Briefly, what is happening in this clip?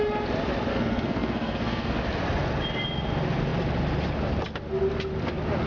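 Busy road traffic with vehicle horns honking.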